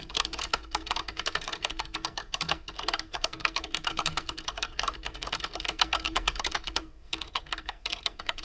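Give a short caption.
Fast continuous typing on a G.Skill KM570 mechanical keyboard with Cherry MX Brown switches, the keycaps bottoming out with a harsh plastic-on-plastic clatter.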